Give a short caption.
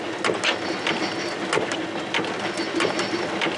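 Freight train's tank cars and covered hoppers rolling past, their wheels clicking over rail joints in a quick, steady rhythm, with a steady hum beneath.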